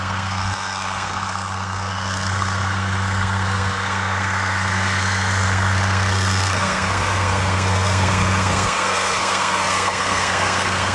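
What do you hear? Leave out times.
Diesel engine of a narrow-gauge peat railway locomotive running under load as it hauls a train of loaded peat wagons, a steady low hum that grows louder as the train draws near.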